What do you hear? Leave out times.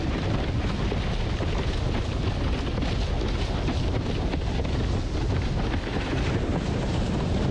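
Loud, steady wind rumble buffeting the microphone of a camera on a windsurfer under sail, over the rush of choppy water past the board.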